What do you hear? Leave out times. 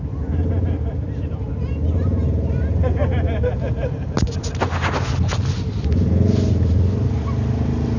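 Off-road Jeep's engine running at low revs as it crawls slowly over rocky ground on big mud tires.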